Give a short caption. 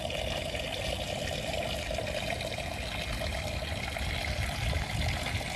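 Water trickling steadily in a shallow muddy ditch.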